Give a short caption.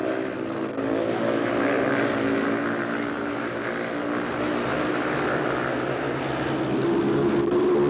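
Speedway racing motorcycle engines running hard at high revs, the pitch shifting as the bikes race.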